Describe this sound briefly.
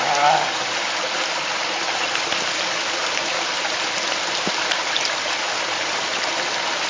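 Shallow creek water running over rocks: a steady rushing and trickling.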